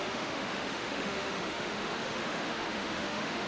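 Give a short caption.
Steady rain, a dense even hiss with no single drops standing out.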